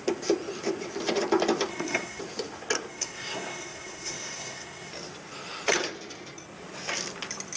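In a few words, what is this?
hand tools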